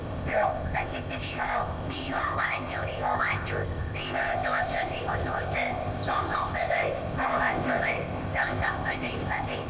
Sanmin Rd., Luzhou Dist., New Taipei City - Election-related Activities publicity
New Taipei City, Taiwan, January 2012